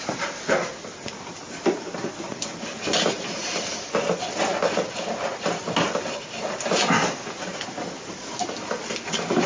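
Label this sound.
handling noise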